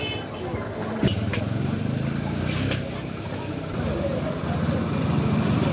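Busy outdoor street-market ambience: a vehicle engine running nearby under indistinct background voices, with one sharp knock about a second in.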